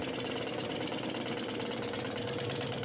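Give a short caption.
Wood lathe running while a turning gouge cuts a freshly dug, green sassafras root blank: a loud steady cutting noise over the motor's hum.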